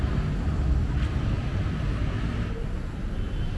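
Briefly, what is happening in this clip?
Outdoor ambience with a steady low rumble and a few faint high tones.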